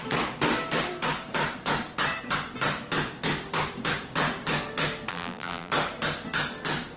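A round-headed mallet repeatedly pounding Oreo cookies in a plastic zip bag on a granite countertop, crushing them into crumbs. Even strikes come about four a second.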